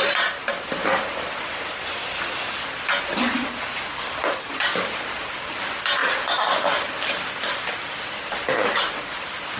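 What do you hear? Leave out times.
Metal ladle clinking and scraping against an aluminium cooking pot while stirring a pork stew, in irregular clusters of clatters, over a steady background hiss.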